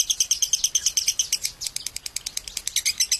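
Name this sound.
lovebird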